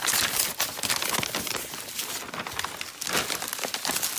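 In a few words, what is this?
wrapping paper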